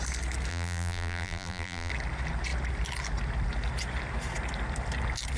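Eating crab by hand: scattered sharp clicks and cracks of shell being broken and picked, with wet sucking of meat from the legs, over a steady low rumble.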